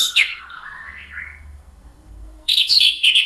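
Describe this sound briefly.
Orange-headed thrush singing loudly and freely.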